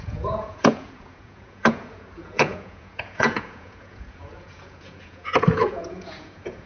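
Hard plastic armrest parts knocking and clicking as they are handled and fitted: five sharp knocks over a few seconds, the fourth loudest, then a scuffling rustle near the end.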